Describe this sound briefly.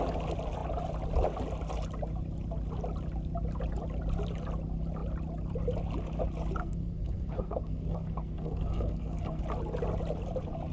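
Water sloshing and gurgling against the hull of a small wooden outrigger boat, irregular and uneven.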